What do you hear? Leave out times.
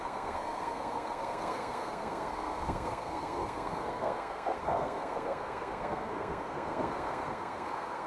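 Steady rush of river water, with wind on the microphone.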